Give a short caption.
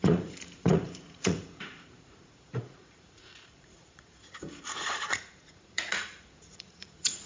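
Plastic craft jars of foam and pearl beads being handled and emptied by hand.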